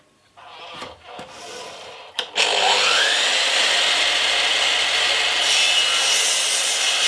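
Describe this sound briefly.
DeWalt sliding mitre saw whining up to speed.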